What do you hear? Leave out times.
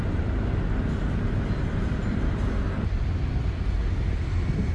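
Steady low road and engine rumble inside a moving car's cabin.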